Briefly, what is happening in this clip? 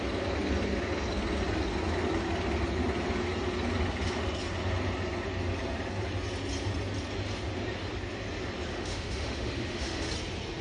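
A train running through the station.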